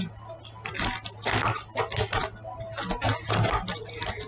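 Crinkling and tearing of a small blind-box toy package being worked open by hand, in short, irregular crackles and snaps.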